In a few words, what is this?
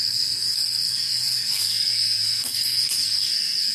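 cicada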